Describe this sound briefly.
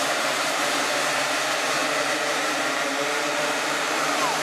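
A pack of 270cc micro sprint cars racing on a dirt oval, several small engines revving up and falling off together as they go through the turns.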